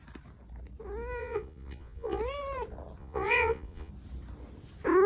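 Domestic cat meowing four times, each call rising and then falling in pitch; the last meow is the loudest.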